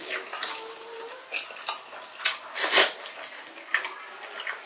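Close-up eating sounds of a man eating grilled food with his hands: chewing and lip smacking, with two louder wet smacks about two and a half and three seconds in.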